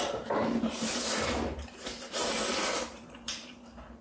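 Spicy ramyeon noodles slurped from a bowl in several short, noisy sucks with gaps between them, after a sudden sharp sound at the very start.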